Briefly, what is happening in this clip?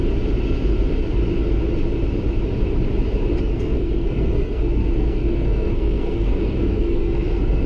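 Lint 41 diesel railcar running along the line, heard from inside the driver's cab: a steady rumble with a faint constant hum throughout.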